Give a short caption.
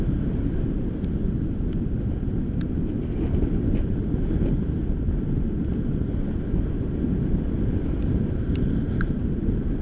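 Wind rushing over an action camera's microphone in flight under a tandem paraglider: a steady, dense low rush.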